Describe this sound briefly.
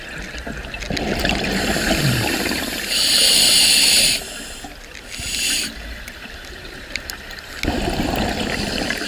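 Scuba diver breathing through an open-circuit regulator underwater.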